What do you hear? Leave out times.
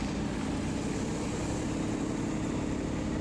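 Engine of a John Deere Pro Gator utility vehicle running as it drives up a road, its pitch rising and falling with speed.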